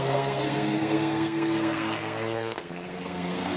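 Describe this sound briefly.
Car engines accelerating hard along a race track, their pitch climbing and dropping back at gear changes.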